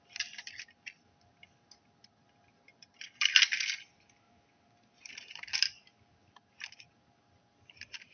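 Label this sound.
toy train wagon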